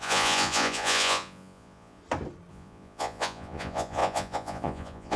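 Metal clattering and scraping, then a quick string of light metallic clicks and taps as a wire rotisserie lifting tool is hooked onto the spit of an air fryer oven.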